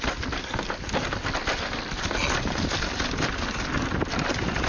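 Rocky Mountain Instinct Powerplay electric mountain bike descending a rough, rocky dirt trail: a steady rumble of tyres on dirt and stones with wind on the microphone, broken by frequent clacks and rattles from the bike over the bumps.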